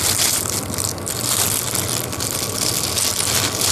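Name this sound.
plastic bag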